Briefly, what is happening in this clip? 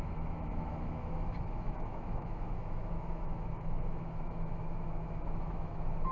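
John Deere 6190R tractor's six-cylinder diesel engine running steadily under load while pulling a plough, heard from inside the cab.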